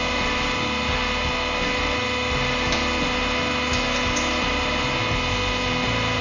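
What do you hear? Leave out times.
100-ton hydraulic press's pump running with a steady whine as the ram lowers and squeezes an apple.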